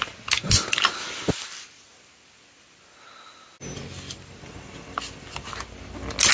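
Sharp metallic clicks and clacks of a stainless Kimber Ultra Carry II .45 ACP 1911 pistol being worked by hand, with one loud click about half a second in and a quick cluster of clicks near the end. A stretch of dead silence lies in the middle.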